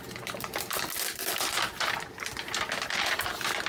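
Small plastic pumpkin ornaments being handled and pushed aside, clattering against one another: a rapid run of light clicks and rattles, starting about half a second in.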